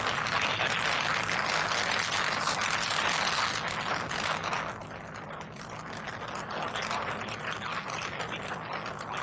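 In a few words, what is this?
rocket engine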